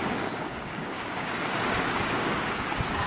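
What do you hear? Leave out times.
Surf washing on the beach, with wind rushing on the microphone. Over it come a handful of short, scattered calls from a high-flying flock of migrating birds.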